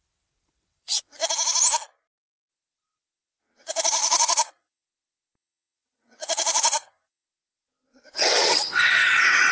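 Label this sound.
goat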